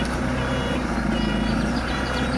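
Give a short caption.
Forklift engine running with its reversing alarm sounding a repeated series of short high beeps as the machine backs up.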